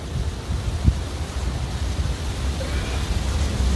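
Steady outdoor noise with wind rumbling on the microphone, and one short knock about a second in.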